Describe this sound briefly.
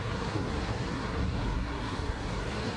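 Fendt 820 Vario TMS tractor running under steady load while driving a Dragone flail mulcher through standing cover crop, with a steady whine over the engine.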